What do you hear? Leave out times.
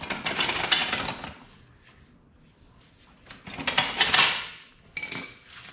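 Metal parts knocking and clinking while a motorcycle rear wheel is handled and positioned in the swingarm.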